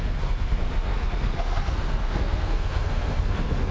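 Loud, steady rumbling noise with a constant hiss over it, with no clear pitch or rhythm.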